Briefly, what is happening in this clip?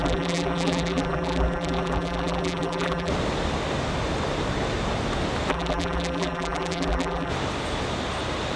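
Steady rushing noise of a flooded river's fast brown water.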